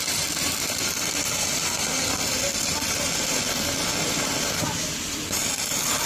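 Stick (MMA) arc welding with an EDON MMA-250S inverter welder burning a thick 8-gauge electrode: the arc's steady crackling hiss. About five seconds in it dips briefly, then comes back with a sharp crack.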